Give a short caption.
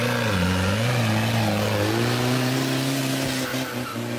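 Off-road 4x4's engine revved hard again and again while the vehicle struggles through deep mud. Its pitch climbs and drops in about six surges.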